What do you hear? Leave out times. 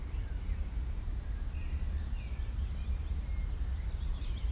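Woodland birdsong: several songbirds chirping and calling, one repeating a short high trill a few times, over a steady low background hum.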